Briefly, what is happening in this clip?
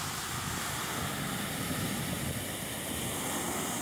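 Small ocean waves breaking and washing up a sandy beach, with wind buffeting the microphone.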